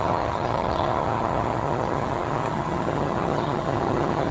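Boeing 787-9 Dreamliner's jet engines on approach with gear down: a steady rumble that grows slightly louder as the airliner comes overhead.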